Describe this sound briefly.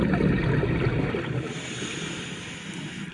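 Scuba diver breathing through a regulator underwater.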